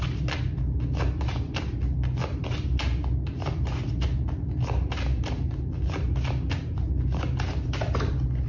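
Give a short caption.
Hands shuffling a deck of cards, a steady rapid patter of cards flicking against each other, with a few louder snaps.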